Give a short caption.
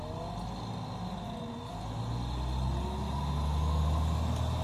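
Cummins M11E straight-six diesel of a 1996 Nova RTS transit bus idling steadily, with two sharp clicks.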